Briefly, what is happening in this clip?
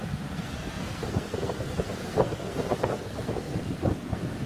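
Storm wind buffeting the microphone over the steady rush of heavy surf breaking on the shore.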